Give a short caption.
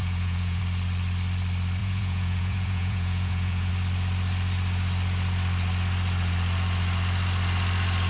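Tractor's diesel engine running steadily under load while pulling a plough, a deep even hum.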